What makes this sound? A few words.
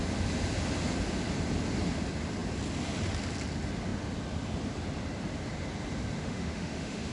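ocean surf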